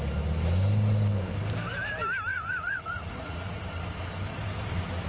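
Mitsubishi Pajero off-roader's engine revving up and down as it crawls through a muddy rut, then running more steadily. About one and a half seconds in, a high warbling whistle-like tone wavers for about a second.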